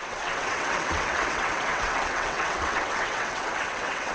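Audience applauding, swelling at the start and then holding steady.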